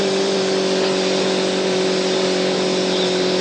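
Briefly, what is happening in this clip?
Volkswagen Beetle's engine droning at a steady speed.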